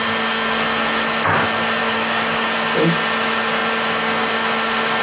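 Steady low electrical hum, with one short click about one and a half seconds in.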